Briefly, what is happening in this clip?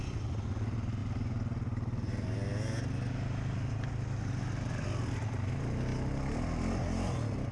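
Honda Rancher 420 ATV engine running under throttle while riding a dirt and gravel trail. Its pitch rises and falls with throttle changes.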